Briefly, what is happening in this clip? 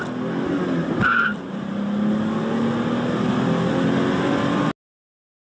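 Turbocharged Datsun 280ZX's 2.8-litre straight-six under full-throttle acceleration from a standstill, heard inside the cabin.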